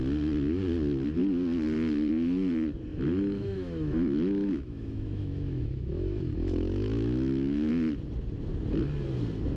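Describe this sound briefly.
KTM 450 SX-F four-stroke single-cylinder motocross engine heard from on board, revving up and down over and over as the rider accelerates, shifts and rolls off the throttle through the track's turns and straights.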